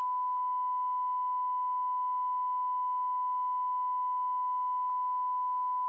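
Steady 1 kHz line-up test tone, one unbroken pure pitch at constant level. It is the reference tone of a broadcast sound-check loop, sent to let the programme feed's audio levels be set.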